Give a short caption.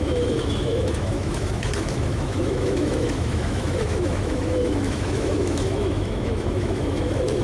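A large flock of feral pigeons cooing together in a steady, overlapping chorus, with a few sharp clicks and wing flaps. It runs over a low, steady rumble.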